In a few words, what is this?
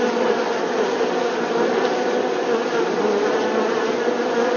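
bee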